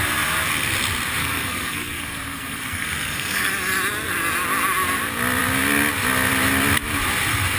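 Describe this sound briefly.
Motocross bike engine heard from on the bike, revving up and falling back again and again as it is ridden around a dirt track, with wind buffeting the microphone.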